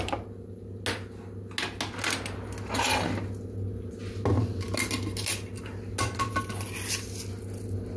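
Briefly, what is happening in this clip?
Steel pots and kitchen utensils clinking and knocking.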